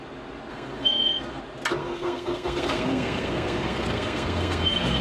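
John Deere 5085M tractor's diesel engine being started: a short high beep about a second in, a sharp click, then the engine starts and runs, growing steadily louder. A second short beep comes near the end.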